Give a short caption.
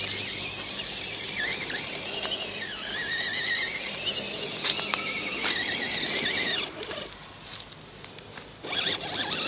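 Electric motor and gear drivetrain of an RGT Jimny RC rock crawler whining, the pitch wavering up and down with the throttle as it crawls over dirt and sticks, with scattered clicks and crunches.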